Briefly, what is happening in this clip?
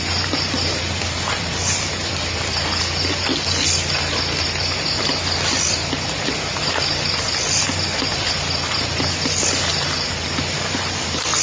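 Night insect chorus.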